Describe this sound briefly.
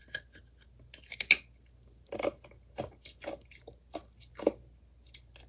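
A person chewing a small piece of ice in the mouth.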